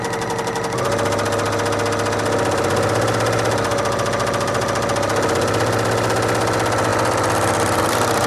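BERNINA L 890 serger (overlock machine) running steadily at speed, its needle and loopers beating out a fast, even rhythm as it sews a wide flatlock seam. The knife trims the fabric edge as it goes. It picks up slightly about a second in.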